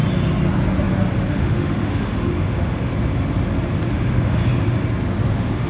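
Steady low background rumble with no distinct events; threading the line through the float makes no audible sound of its own.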